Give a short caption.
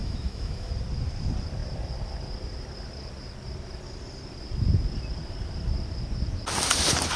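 A steady, high, thin insect drone over low, uneven rumbling.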